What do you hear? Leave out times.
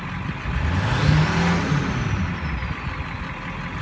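Ford 7.3L Power Stroke V8 turbo-diesel idling steadily.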